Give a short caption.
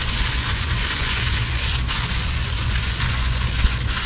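Fish chunks frying in olive oil in a frying pan, a steady sizzle.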